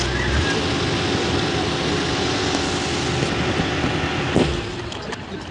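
Engine-driven construction machinery running steadily at a concrete pour. A deep low hum drops out under half a second in, and a single sharp knock comes about two-thirds of the way through before the sound gets quieter.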